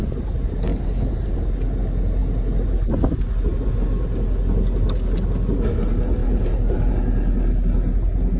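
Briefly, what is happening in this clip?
Supra boat's inboard engine running steadily at low revs, a continuous low rumble.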